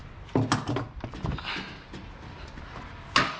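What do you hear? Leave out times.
A series of sharp knocks and clatters as a rolled cargo lashing strap with a metal hook is handled against the truck trailer and thrown over the load.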